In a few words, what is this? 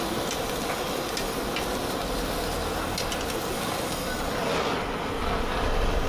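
blowtorch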